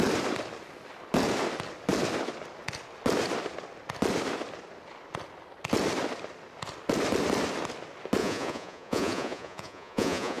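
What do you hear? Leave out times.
A 49-shot consumer fireworks cake firing.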